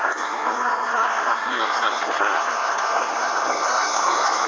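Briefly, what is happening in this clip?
Steady loud rushing noise of a freight train rolling past, picked up by a police body camera.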